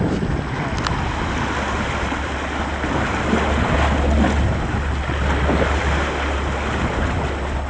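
Sea waves washing against a rocky shore, with wind buffeting the microphone as a low rumble that is strongest about halfway through.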